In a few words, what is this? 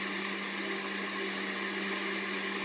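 blender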